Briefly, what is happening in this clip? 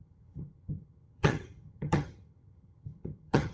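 Large polymer hard rifle case being shut.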